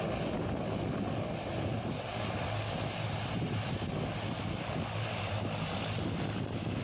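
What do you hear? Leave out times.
Engines of a Blue Islands ATR twin-turboprop airliner running at power as it rolls down the runway and away, a steady propeller drone with a low hum.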